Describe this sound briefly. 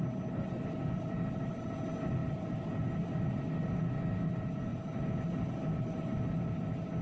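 Helicopter in flight heard from inside the cabin: a loud, steady drone of rotor and engine with several constant whining tones over it.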